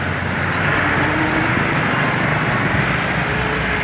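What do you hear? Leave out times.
Passing road traffic: diesel truck engines pulling and motorcycles going by, with engine notes rising several times as the vehicles accelerate.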